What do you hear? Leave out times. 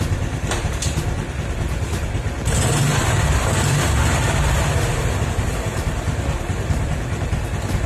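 Honda RS125 Fi single-cylinder four-stroke engine running in gear on the centre stand, driving the freely spinning rear wheel.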